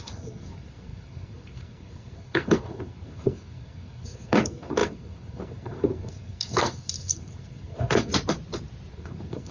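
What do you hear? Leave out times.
Plastic fidget toys, among them segmented twist-snake fidgets, being handled and set down.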